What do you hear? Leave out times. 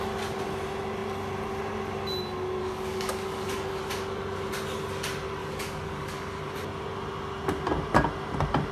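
Steady background hum and hiss.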